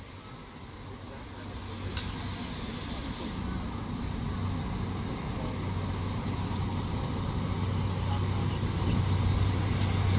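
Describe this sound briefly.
Diesel locomotive hauling a passenger train pulling into the platform.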